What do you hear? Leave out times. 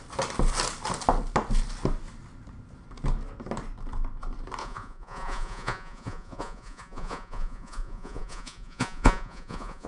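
Plastic wrapping on a trading-card box crinkling and tearing as it is stripped off, with irregular rustles and sharp clicks of the box and cards being handled.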